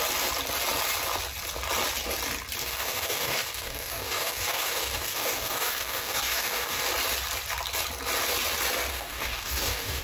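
Plastic packaging bags crinkling and rustling as they are handled and opened, in uneven surges with no pause.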